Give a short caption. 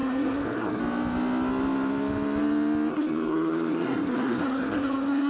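Triumph Daytona 675's inline three-cylinder engine at racing speed, close up on the bike: the revs climb, hold, fall away and climb again.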